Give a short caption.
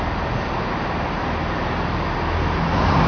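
Chiltern Railways diesel multiple unit pulling out of a station.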